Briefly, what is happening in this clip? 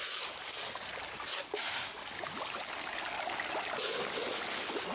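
Tilapia feeding at the pond surface, splashing and churning the water in a continuous wash of splashes.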